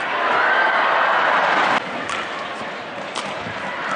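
Arena crowd noise swelling for about two seconds, then cut off suddenly. It is followed by two sharp cracks of badminton rackets striking the shuttlecock, about a second apart.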